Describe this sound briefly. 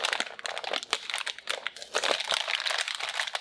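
Thin clear plastic wrapping crinkling as it is pulled off a plastic toy gun.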